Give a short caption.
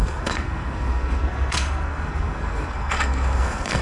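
A shovel scraping and digging into a pile of loose clay soil.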